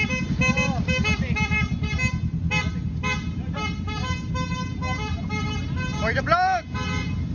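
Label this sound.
motorcycle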